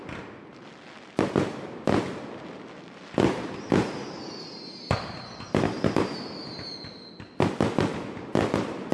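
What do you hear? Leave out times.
Distant consumer fireworks and firecrackers going off all around: many sharp bangs, often several in quick succession, each with an echoing tail. A high whistle falls slowly in pitch several times.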